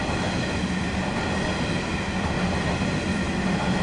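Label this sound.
freight train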